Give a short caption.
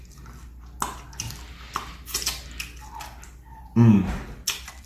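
Close-up mouth sounds of eating fried chicken wings: chewing and wet lip-smacking clicks.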